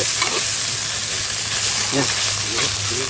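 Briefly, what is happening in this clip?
Minced cobra meat sizzling in oil in a large wok, with a metal spatula repeatedly scraping and knocking against the wok as it is stir-fried.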